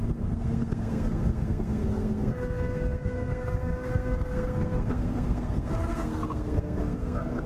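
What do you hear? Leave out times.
Yamaha XJ6 inline-four motorcycle engine heard from the rider's seat at cruising speed, its pitch rising, falling and stepping with throttle and gear changes. Heavy wind rumble on the microphone underneath.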